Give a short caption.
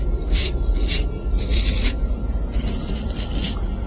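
A straight razor scraping across stubble in a series of faint, irregular rasping strokes, over a steady low rumble.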